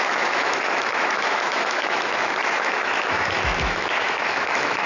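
Applause: a dense, steady patter of hand clapping that cuts off abruptly at the end.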